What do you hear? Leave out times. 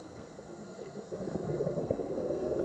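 Scuba diver's regulator breathing picked up by an underwater camera.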